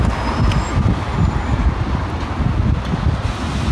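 Wind buffeting the microphone in irregular gusts over the steady noise of road traffic passing nearby.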